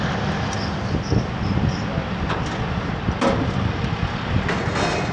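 Steady machinery hum with a few light metallic clicks and one sharp metallic clank about three and a half seconds in, from handling of a GFU-8/E 30mm ammunition loading cart.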